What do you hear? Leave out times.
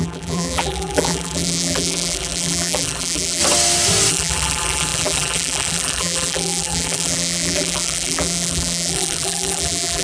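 Chopped tomatoes, onions and green chillies frying in oil in a metal frying pan, with a spatula stirring and scraping against the pan in repeated sharp clicks.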